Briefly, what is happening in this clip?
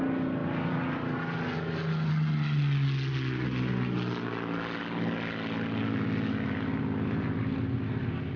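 Jet aircraft engine noise at a carrier launch.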